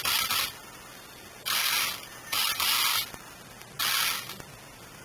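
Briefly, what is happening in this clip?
A toy RC car's small electric drive motor and plastic gearbox spinning the wheels in short, jerky bursts with pauses between them.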